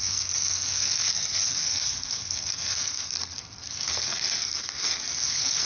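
Dry brown leaves and grass crackling and rustling as hands crumple and press them down into a grow bag, with a brief lull about three and a half seconds in.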